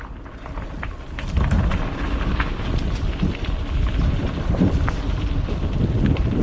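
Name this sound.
wind noise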